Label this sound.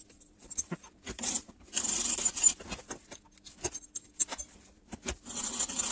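metal file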